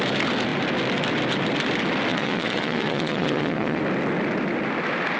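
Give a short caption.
Dense, steady battle noise.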